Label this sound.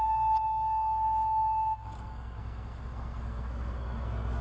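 diesel train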